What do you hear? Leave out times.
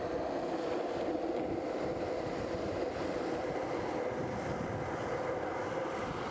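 Cruiser skateboard wheels rolling fast over rough asphalt: a loud, steady rumble with a faint hum, heard close to the board.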